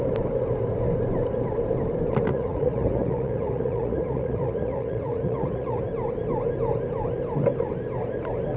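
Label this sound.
ambulance siren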